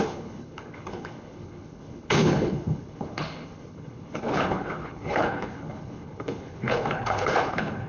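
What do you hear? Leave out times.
Metal cover of a 1940s Barrett adding machine scraping and knocking against the machine's base as it is worked loose and lifted off. About seven separate scrapes and clunks with short pauses between them.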